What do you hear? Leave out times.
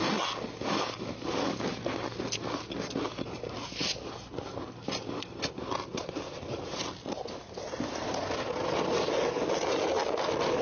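Close-miked crunching and chewing of mouthfuls of freezer frost, a run of sharp crackly crunches.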